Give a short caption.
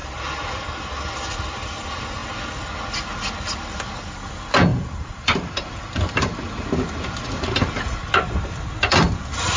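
Oxy-acetylene torch flame hissing steadily on a rusted U-bolt nut.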